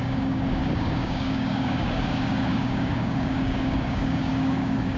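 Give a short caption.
A vehicle engine running steadily with a constant hum.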